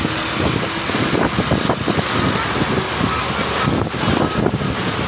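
Wind rush and road noise of a moving bus, heard at an open side window, with tyres on a wet highway and gusts of wind buffeting the microphone.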